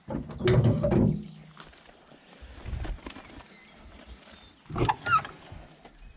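Two brief bursts of knocking and rustling, about a second in and again about five seconds in, with faint bird chirps in the background.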